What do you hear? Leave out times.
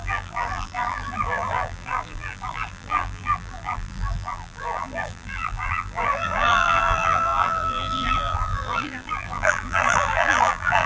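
Dog barking and yelping repeatedly in short, irregular calls.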